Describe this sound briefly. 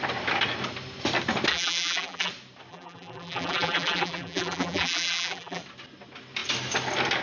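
Rotary perfume-bottle filling machine running.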